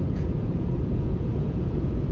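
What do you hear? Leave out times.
Steady cabin rumble inside a Boeing 717-200 in flight: its rear-mounted Rolls-Royce BR715 engines and the airflow past the fuselage, with a faint steady hum on top.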